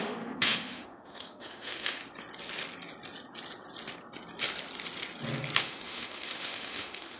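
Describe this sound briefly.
Plastic mailer bag and clear plastic wrapping crinkling and rustling as they are cut with scissors and handled.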